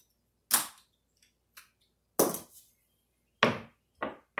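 Casino chips clacking as they are picked up, stacked and set down on a craps table layout: half a dozen sharp, separate clicks, irregularly spaced.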